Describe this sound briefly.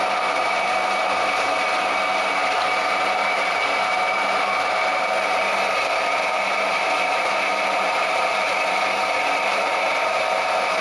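Small metal-cutting bandsaw running steadily, its motor and moving blade giving a constant hum and whine.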